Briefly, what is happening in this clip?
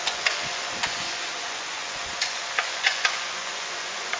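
Sharp metal clinks and taps from a wrench working the bolts of a motorcycle's chrome rear carrier.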